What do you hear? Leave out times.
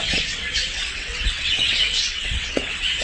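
A flock of small caged birds chirping and chattering continuously, many short high calls overlapping, with scattered light clicks and knocks.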